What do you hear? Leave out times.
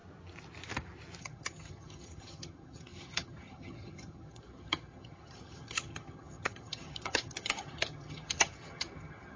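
Disposable glove being handled and pulled onto a hand.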